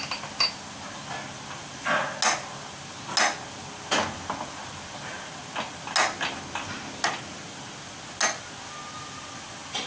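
Sharp metallic clinks, about six of them a second or so apart, as a lathe dog clamped on a bar in a four-jaw chuck is handled and the chuck is turned by hand. A quick run of light ringing ticks comes first.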